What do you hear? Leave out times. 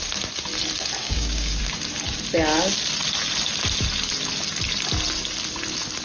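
Cumin, fenugreek, curry leaves and green chilli sizzling in hot oil in an aluminium kadhai, with a steady frying hiss.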